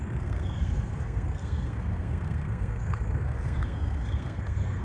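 Wind noise on the microphone, with a bird repeating short falling chirps in the background.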